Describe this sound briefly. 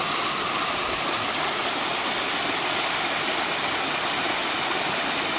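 Mountain stream cascading over rocks in small falls: steady running and splashing water close by.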